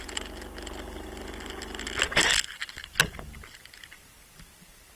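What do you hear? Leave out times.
Knocks and clattering from handling of the camera as it is set against the side of a small motorboat.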